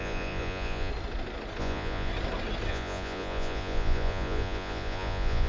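Street noise: a steady low engine rumble with indistinct voices talking.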